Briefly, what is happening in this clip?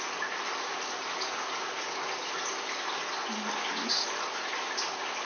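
Steady, even rushing background noise.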